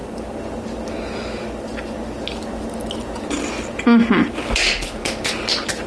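A person chewing a mouthful of cheese ball: a short hummed "mm" about three and a half seconds in, then a quick run of sharp lip-smacking clicks.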